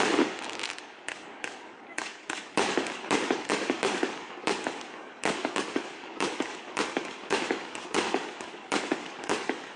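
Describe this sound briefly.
Fireworks display.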